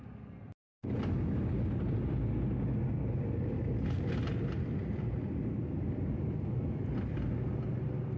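Loaded grain truck driving on the road: a loud, steady, low rumble of engine and road noise. It begins abruptly about half a second in, after a short, quieter stretch and a brief cut to silence.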